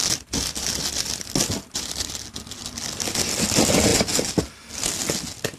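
Clear plastic bag crinkling and rustling as it is handled and pulled at around a boxed mouse, in short spells broken by brief pauses.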